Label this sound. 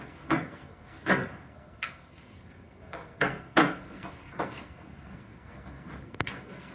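air conditioner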